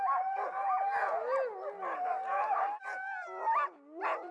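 Sled dogs howling and yelping together, many voices overlapping and gliding up and down in pitch. Near the end this gives way to single barks about half a second apart.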